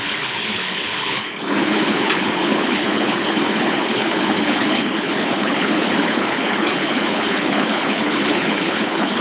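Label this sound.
gear mechanism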